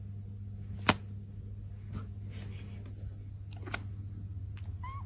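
A kitten gives two short, high mews near the end, over a low steady hum. There is a sharp click about half a second in and a softer one about three and a half seconds in.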